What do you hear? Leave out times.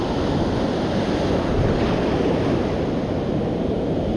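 Ocean surf breaking close by and foam washing up the beach, with wind rumbling on the microphone; a steady, unbroken rushing.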